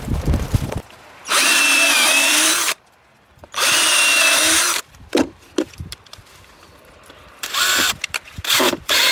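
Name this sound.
cordless drill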